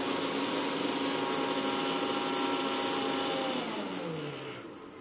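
Electric mixer grinder (mixie) running at speed, grinding coriander and curry leaves. About four seconds in it is switched off and its motor whine falls in pitch as it spins down.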